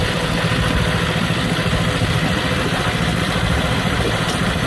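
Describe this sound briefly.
Miniature railway locomotive's engine running steadily as the train travels along the track.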